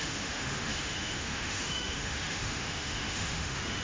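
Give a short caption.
Automated carton packaging line running: a steady low machine hum and rumble from conveyors and packing machines.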